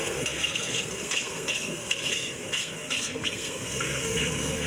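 Metal spatula scraping and clanking against an iron wok as fried rice is stir-fried, about two strokes a second, over the steady rushing noise of the wok burner.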